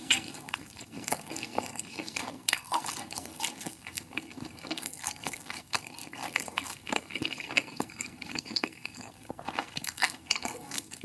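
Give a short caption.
Close-miked wet chewing of a mouthful of rolled-up whole pizza, with a steady stream of small sticky mouth clicks and smacks.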